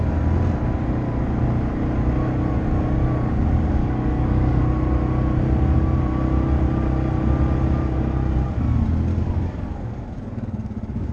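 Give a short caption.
Off-road vehicle's engine running hard along a rough dirt trail, its pitch rising and falling with the throttle.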